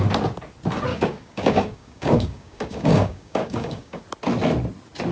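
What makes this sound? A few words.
footsteps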